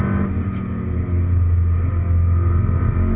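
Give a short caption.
Racing saloon car's engine heard from inside the cockpit under hard acceleration, the pitch climbing through the revs.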